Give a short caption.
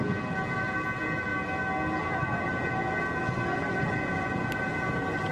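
Trams and street traffic passing.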